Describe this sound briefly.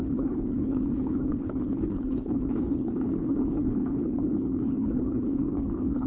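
Steady wind and road rumble from a moving bicycle, heard on a bike-mounted camera's microphone, with faint scattered clicks and rattles.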